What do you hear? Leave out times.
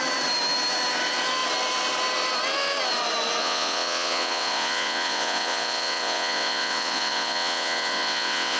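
Milwaukee M18 Fuel cordless electric chainsaw cutting steadily through a dry fallen log, its motor whine wavering a little in pitch as the chain loads up in the wood.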